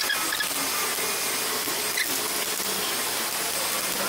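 Near-quiet room with a few short, faint high-pitched squeaks: a quick cluster right at the start and a single one about two seconds in.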